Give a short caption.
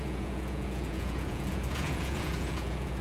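Scania N230UD bus engine and running noise heard from inside the passenger saloon of an Alexander Dennis Enviro 400 double-decker on the move.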